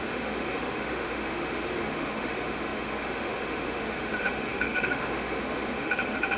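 Seagate ST-225 half-height 5.25-inch hard drive running in an IBM PC XT: a steady whir and hum. From about four seconds in come several quick groups of short high chirps.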